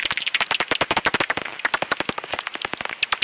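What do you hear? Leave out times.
Japanese house bat (Japanese pipistrelle) calls.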